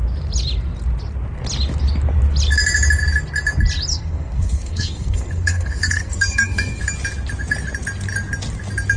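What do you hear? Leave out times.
A sheep's neck bell jingling in a flock of sheep.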